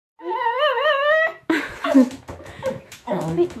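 Toy poodle whining once, a wavering high-pitched whine about a second long, excited as its breakfast is brought; then scattered clicks and rattles.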